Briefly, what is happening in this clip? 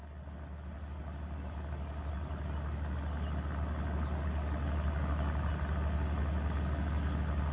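Vehicle engine idling.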